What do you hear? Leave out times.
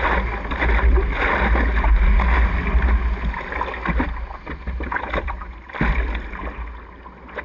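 Seawater splashing and sloshing against a surfboard and the camera mounted on its nose as the surfer paddles and sits on the board, with a heavy low rumble of water and wind buffeting the microphone.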